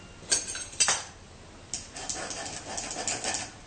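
Two sharp metal clinks, then a spoon scraping dry flour and semolina through a stainless-steel mesh sieve over a glass bowl in quick strokes, about three a second.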